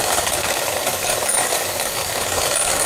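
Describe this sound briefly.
Electric hand mixer running steadily, its beaters whipping egg whites in a glass bowl for a meringue.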